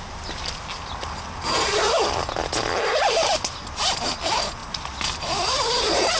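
A zipper being pulled in two long rasping strokes, the first about one and a half seconds in and the second about four and a half seconds in.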